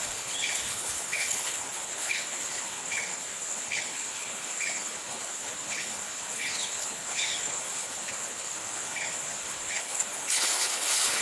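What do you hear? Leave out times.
A steady high insect drone with faint, regular chirps runs throughout. Over it come the sounds of hand food preparation.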